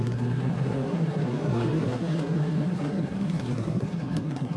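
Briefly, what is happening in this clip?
Car engine heard from inside the cabin, its pitch rising and falling again and again as the car accelerates and slows between cones on an autocross course.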